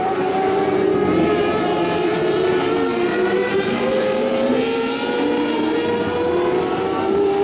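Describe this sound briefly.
Several 600cc micro sprint cars racing, their motorcycle engines revving up and down with a number of engine notes overlapping.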